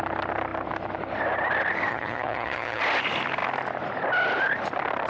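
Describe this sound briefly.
Small electric radio-control airplane's motor and propeller running in flight.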